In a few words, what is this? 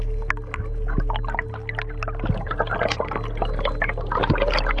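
bubbles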